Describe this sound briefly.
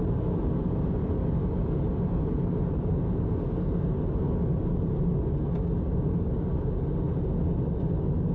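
Steady low road and engine rumble of a car driving along a road, with no break or change.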